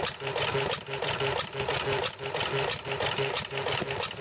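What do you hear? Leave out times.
Vintage single-cylinder stationary engine running steadily, its flywheel turning and its valve and ignition gear making an even, rhythmic mechanical clatter.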